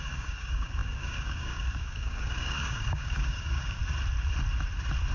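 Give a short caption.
Honda Foreman ATV's single-cylinder engine running under load as the ATV churns through deep mud on oversized mud tyres, with wind noise on the microphone.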